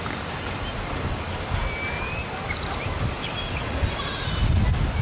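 Near-quiet field ambience with a few faint goat bleats from the flock, and a low rumble building near the end.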